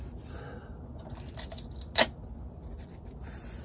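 Light scraping and clicking from hands working under a van's rear axle, with one sharp click about two seconds in, over a low steady rumble.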